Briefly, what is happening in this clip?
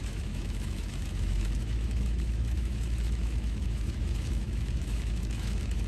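Car cabin on a rain-soaked freeway: a steady low road rumble under a constant hiss of rain and tyre spray on the car.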